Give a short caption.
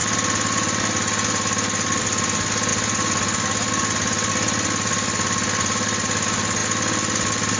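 A small engine on an outrigger fishing boat running steadily at an unchanging speed, with a rapid chugging beat.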